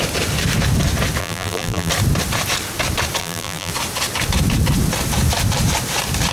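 Soapy wash mitt scrubbing the spokes of an alloy wheel: wet rubbing with an irregular patter of small clicks, over a low rumble that swells and fades.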